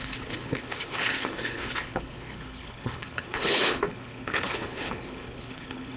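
A folded paper instruction leaflet being handled and unfolded: scattered light rustles and taps, with a louder paper rustle a little after halfway.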